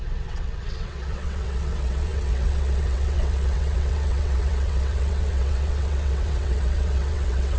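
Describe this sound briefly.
Mitsubishi Fuso Canter truck's diesel engine idling.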